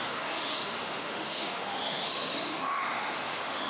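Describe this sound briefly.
Small birds chirping and calling on and off, short notes and quick high sweeps, over a steady outdoor hiss.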